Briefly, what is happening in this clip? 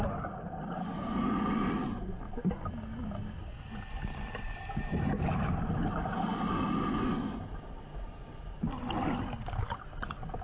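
Scuba diver breathing through a regulator underwater.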